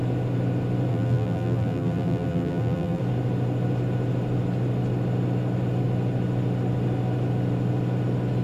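Steady low hum of room background noise, unchanging throughout, with no speech.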